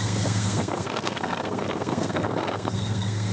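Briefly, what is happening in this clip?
Diesel locomotive engine running under way, a strong steady low drone heard close up from the locomotive's side, with rail and wind noise.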